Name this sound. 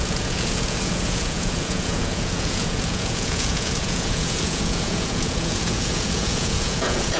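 sizzling food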